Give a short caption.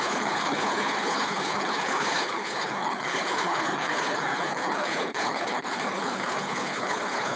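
Diesel engine of a telehandler running steadily under load as its forks press cardboard down into a steel roll-off dumpster.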